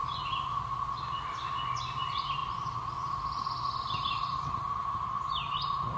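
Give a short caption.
Steady drone of a chorus of 17-year periodical cicadas, holding one pitch, with songbirds chirping in short calls over it.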